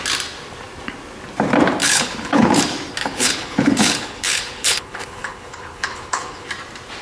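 Socket ratchet clicking in bursts while 13 mm alternator mounting bolts are worked loose, with sharp metal clinks and knocks of the tool. The loudest knocks come about one and a half to three and a half seconds in, then lighter ticks follow.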